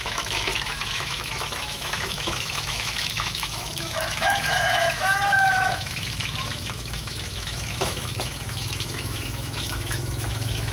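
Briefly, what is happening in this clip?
Tofu frying in hot oil in a pan, a steady sizzle.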